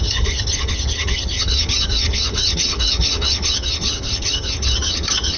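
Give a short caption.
A HAP40-steel Japanese chef knife being sharpened on a Shapton Glass 120-grit stone.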